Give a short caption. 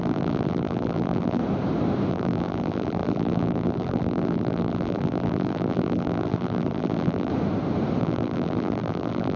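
Ocean surf breaking on the beach: a steady rushing noise that never lets up, mixed with wind on the microphone.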